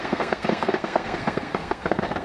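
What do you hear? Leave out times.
Fireworks display going off in a dense, continuous crackle of many rapid pops and bangs.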